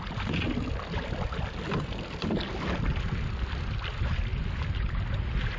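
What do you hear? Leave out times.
Wind buffeting the microphone over water lapping against a kayak hull, with a few sharp knocks.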